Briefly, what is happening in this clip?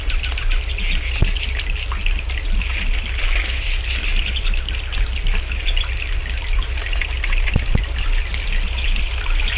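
Steady, fine crackling patter of wet snow and meltwater dripping, with a handful of sharp isolated clicks scattered through.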